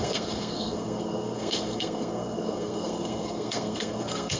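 Plastic Transformers action figure being handled and its joints moved, giving a few scattered light clicks over quiet room tone.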